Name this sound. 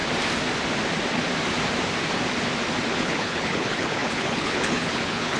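hiss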